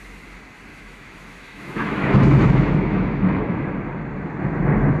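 Steady rain hiss, then about two seconds in a loud thunderclap breaks in and rolls on as a long, deep rumble.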